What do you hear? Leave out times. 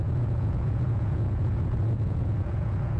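A loud, steady low rumble with a fainter hiss above it, unchanging throughout.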